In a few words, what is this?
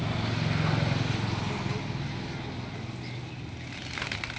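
myna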